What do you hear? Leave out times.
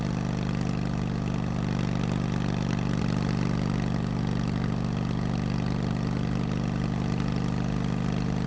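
Harley-Davidson V-twin motorcycle engine idling steadily, its low pulsing note holding an even pitch throughout.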